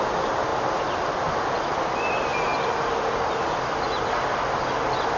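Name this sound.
ambient noise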